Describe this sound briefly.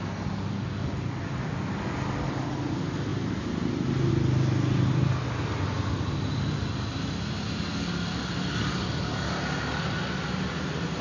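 Motor vehicle traffic passing on the road.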